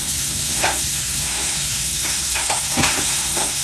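Dental handpiece spraying air and polishing powder onto the teeth with a steady hiss, with a few short clicks over it.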